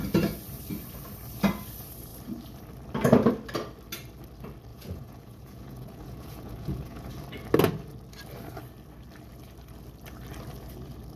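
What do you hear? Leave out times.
A utensil scraping and knocking against a pan while stirring macaroni and ground meat in a simmering cheese sauce, in irregular clusters of sharp clacks over a steady low bubbling.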